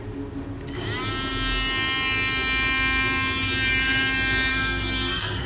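Cordless handheld milk frother's small electric motor switched on, whining up to speed about a second in and then running at a steady high buzz with its wire whisk spinning free in the air. A click comes near the end, and the sound cuts off just after it.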